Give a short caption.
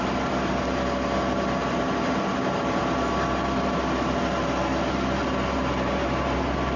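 Sanden 851 web offset press running: a steady mechanical drone with a low hum and a constant whine, as the paper web feeds through the rollers.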